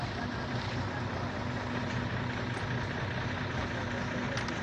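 Mobile truck-loading belt conveyor running under load: a steady, even machine hum with a low drone.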